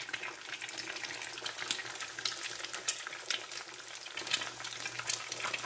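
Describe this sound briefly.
Quail eggs frying in a cast-iron skillet, with a continuous sizzle and fine crackle of spitting fat.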